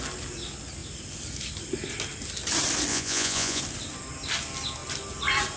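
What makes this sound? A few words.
rock salt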